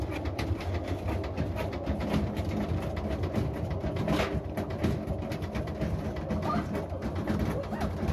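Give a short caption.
Stripped-down front-loading washing machine running at low drum speed, with a steady hum and fast, irregular clattering and knocking. The machine is failing at low speed.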